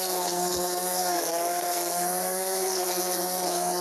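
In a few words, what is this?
string trimmer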